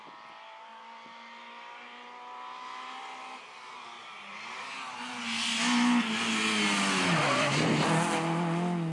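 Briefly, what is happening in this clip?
Opel Astra GSi rally car engine at high revs, getting louder as the car approaches and passes. The pitch drops and climbs in steps as the driver lifts off, brakes and changes gear through the bends, with some tyre noise.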